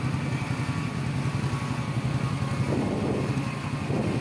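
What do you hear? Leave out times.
Motorbike engine running steadily at low speed in slow, dense road traffic, a continuous low hum with other vehicles around it.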